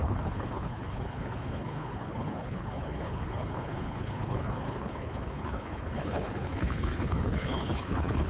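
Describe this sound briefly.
Street traffic: motorbikes passing, with wind rumbling on the microphone.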